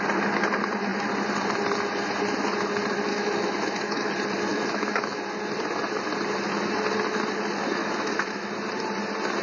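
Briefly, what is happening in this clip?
Ride-on scale model locomotive running along its track: a steady mechanical drone from the drive, with scattered clicks from the wheels on the rails.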